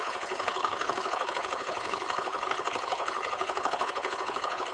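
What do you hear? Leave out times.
Small battery-powered motor spinning magnets that drive a model boat's flapper paddle, making a fast, even mechanical buzz.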